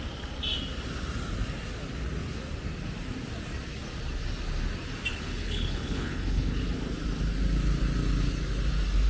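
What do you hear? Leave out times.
Road traffic of cars, vans and motorbikes passing on a street.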